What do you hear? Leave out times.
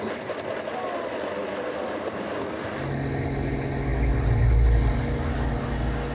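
Steady mechanical drone of a purse seiner's engine and deck machinery as the net is hauled.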